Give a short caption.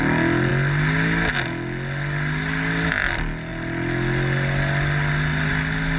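BMW 550i V8 through a Meisterschaft aftermarket exhaust, accelerating hard in two runs. The pitch climbs through each gear and drops at every upshift, with a brief quiet lift-off before each run.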